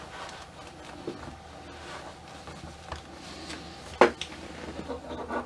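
Cloth rustling as hands adjust a doll's jacket and lace, with small clicks throughout. A sharp knock comes about three and a half seconds in, followed by a few quicker clicks, as hard doll parts are handled.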